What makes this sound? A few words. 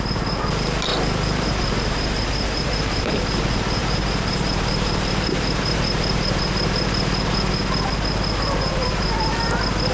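cricket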